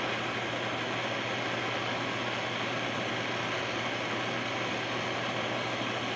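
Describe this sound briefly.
Blowtorch flame hissing steadily as it heats the hot end of a Manson hot-air engine.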